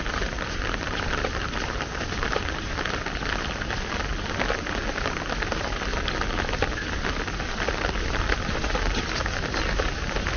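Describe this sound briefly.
Steady rain falling and pattering on wet paving, with a low steady rumble underneath.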